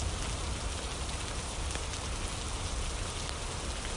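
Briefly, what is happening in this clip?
Steady rain falling, an even hiss with a few scattered sharp ticks.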